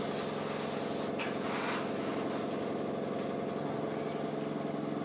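Airbrush hissing as it sprays paint onto a model aircraft, stopping a little over halfway through. Under it the airbrush compressor runs with a steady hum.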